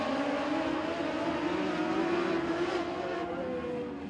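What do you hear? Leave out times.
A pack of Mod Lite dirt-track race cars running around the oval, several engines rising and falling in pitch together.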